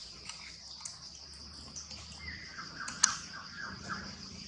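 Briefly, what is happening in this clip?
Birds chirping and calling in short note series, over a steady high-pitched hiss.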